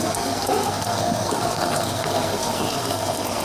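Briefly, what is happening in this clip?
Aquarium water trickling and splashing steadily over a low hum, with small drips or plops now and then.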